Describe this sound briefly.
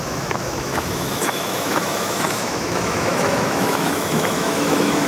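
Road traffic: cars, a van and a motor scooter passing close by, engines running over steady tyre and road noise.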